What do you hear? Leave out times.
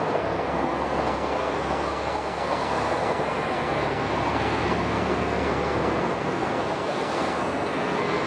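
Kashima Rinkai Railway diesel railcar passing close by.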